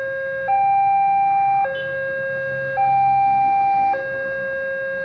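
Railway level-crossing warning alarm sounding a steady two-tone hi-lo signal, switching between a lower and a higher tone about every second, which warns that a train is approaching and the barriers are down.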